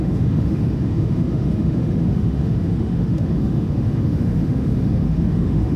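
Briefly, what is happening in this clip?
Steady low cabin noise inside an Airbus A321 airliner descending on approach to land, with engine and airflow noise at an even level. A few faint clicks can be heard.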